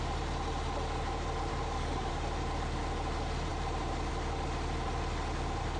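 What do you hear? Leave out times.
Fire truck engine idling, a steady drone throughout.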